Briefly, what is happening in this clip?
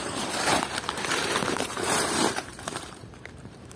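Dry fallen leaves crunching and rustling underfoot in uneven stretches.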